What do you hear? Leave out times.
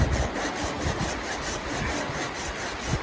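Red-handled folding hand saw cutting a thin, pale-barked branch in steady back-and-forth strokes.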